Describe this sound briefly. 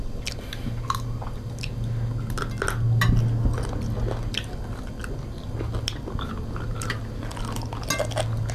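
Close-up eating sounds: chewing and biting on fried chicken feet and instant noodles, with chopsticks clicking against china plates and scattered short clicks throughout.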